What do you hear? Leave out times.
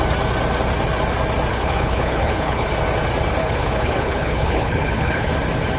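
A truck's diesel engine idling steadily, a constant low drone with a faint steady whine over it.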